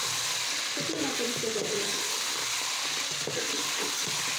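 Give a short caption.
Chicken pieces sizzling as they fry in hot oil in a metal pot, stirred with a spoon that scrapes and clicks against the pot now and then.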